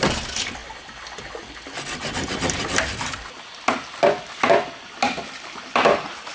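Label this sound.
knocking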